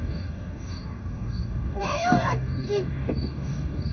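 A cat meowing once, about two seconds in: a single call whose pitch rises and then falls, followed by a faint short mew about a second later.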